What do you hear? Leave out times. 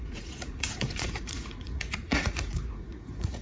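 Scattered light clicks and rustles of trading cards, a plastic card holder and foil card packs being handled on a tabletop.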